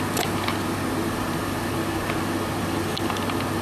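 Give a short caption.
Cook Essentials air fryer's fan running with a steady hum, with a few light clicks and taps.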